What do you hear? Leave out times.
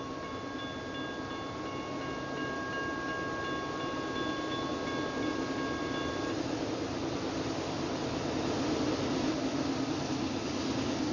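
Freight train of covered hopper cars rolling past, steel wheels running over the rails.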